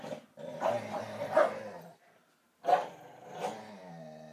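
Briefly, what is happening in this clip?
Dogs play-growling in a tug-of-war over a toy, the pit bull among them: a rough, nearly unbroken growl that swells and eases in quick surges.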